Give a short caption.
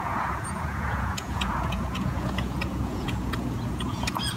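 A horse walking on a dirt arena and coming to a halt: faint, scattered ticks and soft steps from its hooves and tack, over a low steady rumble.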